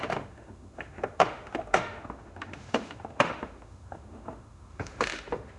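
The plastic end cover of an Alfa Style Up 40 sewing machine being pressed and snapped back onto the machine body: irregular sharp plastic clicks and knocks, with handling rubs between.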